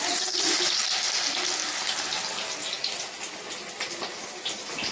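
Hot oil in a kadhai sizzling as batter-coated banana flower pieces go in for pakoras. The hiss sets in suddenly, is loudest in the first second and then slowly dies down.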